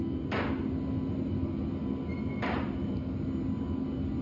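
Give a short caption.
Steady low hum with a few sharp knocks or clacks.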